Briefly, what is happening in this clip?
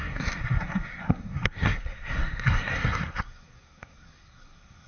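Camera-handling noise as the camera is fumbled into place.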